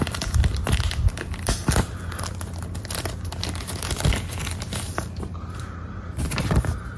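Thin clear plastic sleeve being peeled open by hand: crinkling and crackling of the film, with a few sharp louder snaps as the sealed flap is pulled apart. It quiets near the end once the flap is open.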